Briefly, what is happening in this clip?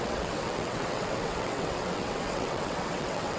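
Fast-flowing river rushing steadily over rapids.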